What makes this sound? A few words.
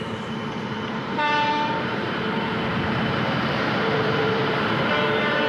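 train horn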